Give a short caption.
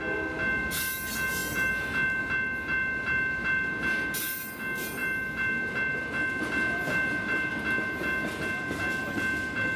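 BNSF double-stack intermodal freight train passing over a grade crossing.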